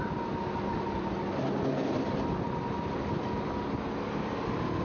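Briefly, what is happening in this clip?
Race kart engine running hard at speed, heard onboard, its note rising and falling a little as the kart laps the track. A dense rush of wind and engine noise lies under it.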